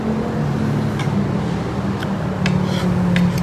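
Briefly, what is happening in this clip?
A steady low mechanical hum, like a nearby engine or traffic, with scattered light clicks of cutlery and dishes.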